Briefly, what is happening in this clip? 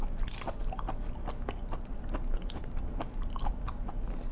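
Close-miked eating of a raw marinated black tiger prawn: wet crunchy bites and chewing.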